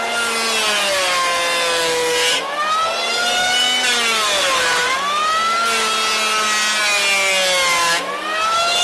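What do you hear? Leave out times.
Triton 180 mm electric hand planer running and taking repeated passes over rough hardwood. The motor's whine sags in pitch under the load of each cut and climbs back between passes.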